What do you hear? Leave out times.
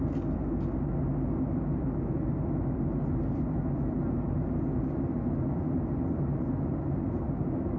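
Cabin noise inside a Boeing 737 MAX 8 airliner during descent: a loud, steady, low rumble of airflow and engine drone.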